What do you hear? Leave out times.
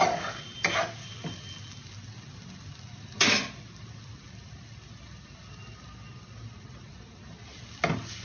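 Metal spatula stirring and scraping cluster-bean fry around a metal pan, with a low sizzle of the frying underneath.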